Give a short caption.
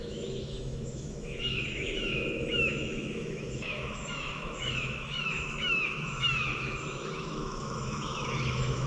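Dawn chorus of songbirds: many short chirping and whistled calls repeating over one another, over a steady low drone.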